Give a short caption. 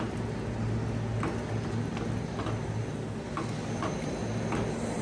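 Macaroni cooking in tomato sauce in a steel pot: scattered small pops and clicks over a steady low hum.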